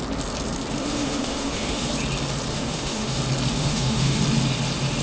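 Bacon strips sizzling steadily on a hot cast iron griddle plate over a low gas flame.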